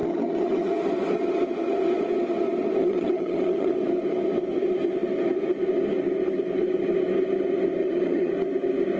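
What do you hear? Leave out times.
A rocket motor firing, heard from a camera mounted on the rocket: the noise starts suddenly at ignition and liftoff, runs loud and steady through the climb.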